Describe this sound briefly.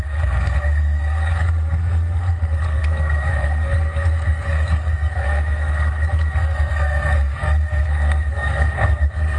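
Side-by-side UTV engine running under way, heard from inside the open cab.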